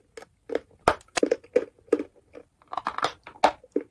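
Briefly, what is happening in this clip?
Close-up chewing of natural chalk: rapid dry crunching and crumbling in the mouth, in dense runs with short breaks.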